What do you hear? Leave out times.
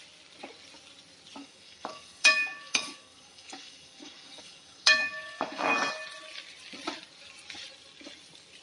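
A spatula stirring grated taro in a frying pan over high flame.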